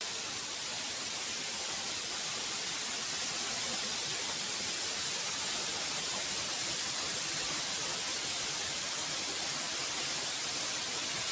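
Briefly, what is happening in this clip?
Waterfall.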